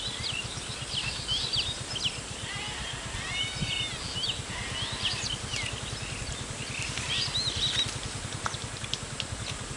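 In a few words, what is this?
animal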